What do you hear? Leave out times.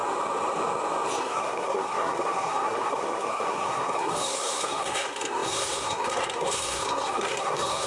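Steady roar of the propane burner heating the hot tube of a 1905 Reid two-cycle oilfield engine, before a start attempt.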